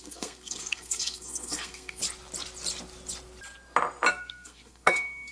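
A gloved hand tossing wet blanched greens in a glass bowl: soft squelching and rustling with small knocks against the glass. Then two sharp, ringing clinks about a second apart as the glass bowl meets the ceramic plate.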